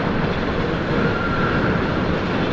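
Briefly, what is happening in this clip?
Steady airport apron noise: aircraft engines and ground vehicles running.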